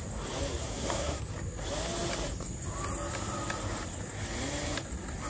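Electric motor of a 1/10-scale RC crawler whining in short rising-and-falling pulses, about one a second, as the throttle is feathered to creep slowly over grass, with a steady low rumble underneath.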